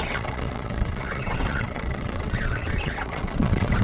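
Wind buffeting the microphone in an uneven low rumble.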